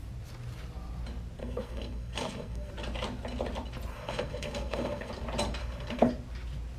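Irregular light metallic clicks and clinks of a clutch drum being worked down into an aluminium CVT transmission case by hand, with one sharper click about five and a half seconds in.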